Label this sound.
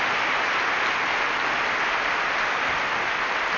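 audience applause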